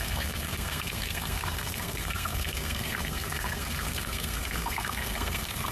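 Water trickling and dripping in thin streams over a wall of stacked stone blocks: a steady patter of many small splashes over a constant running hiss.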